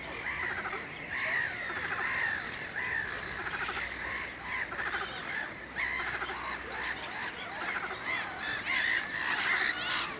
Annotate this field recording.
A quarrel of black-headed gulls (or something like that) among themselves and the croaking of frogs in a pond near the territory of the Suzdal Kremlin. Also, the voices of tourists passing by are heard on the recording. Recorded with Zoom H2n in 2ch surround mode